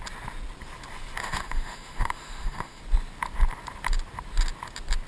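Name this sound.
footsteps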